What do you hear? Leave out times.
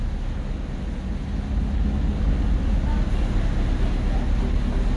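Steady low drone with a hum from a car ferry's engines and machinery, heard inside a passenger deck.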